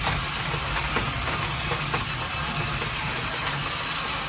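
Several small battery-powered Tomy toy cars running round a plastic track: a steady whirring of tiny motors and wheels, with a few light clicks.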